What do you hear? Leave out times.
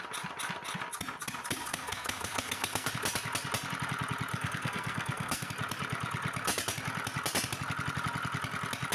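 Single-cylinder R180 diesel engine running with its exhaust muffler and air filter removed, giving a fast, steady chuffing beat.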